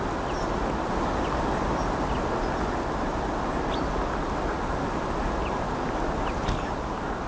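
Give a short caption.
Steady outdoor ambient noise, a rushing wash, with faint, scattered short bird chirps.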